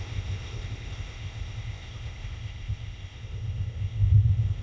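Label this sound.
car engine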